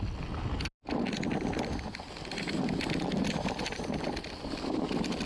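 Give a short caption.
Bird Zero AM hardtail mountain bike rolling fast over a rough dirt and stone track: tyre rumble with rattles and clicks from the loaded bike, and wind on the microphone.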